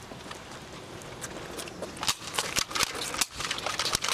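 A rapid, irregular run of sharp clicks and taps, starting about two seconds in and growing louder.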